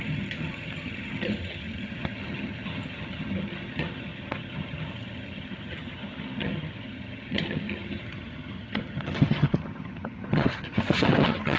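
Steady low hum of a distant engine over outdoor hiss, with a few single sharp clicks. Near the end comes a rapid run of loud clicks and knocks, the loudest sounds here.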